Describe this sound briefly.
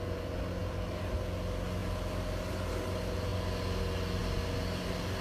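Water-taxi boat's engine running steadily while under way, heard from on board: a loud low drone with a steady hum above it.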